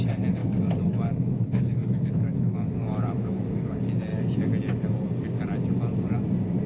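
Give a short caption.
Steady engine and road drone inside a moving car's cabin, under a man talking.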